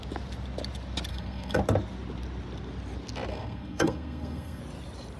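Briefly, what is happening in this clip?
Bonnet of a car being opened by hand.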